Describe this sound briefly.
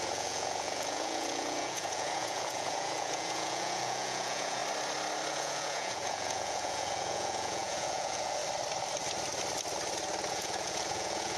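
Kawasaki KLR650 single-cylinder dual-sport motorcycle engine running under way on a trail.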